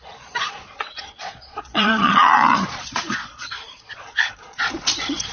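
Dogs playing over a rubber ball: one dog gives a loud play growl lasting about a second, about one and a half seconds in, amid panting and short scuffling sounds.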